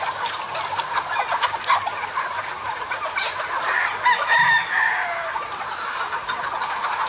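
A large free-range flock of native chickens giving a dense, continuous chatter of clucks and calls, with a rooster crowing about halfway through.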